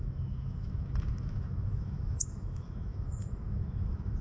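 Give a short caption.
Wild birds calling: a mix of chirps and short rapid trills.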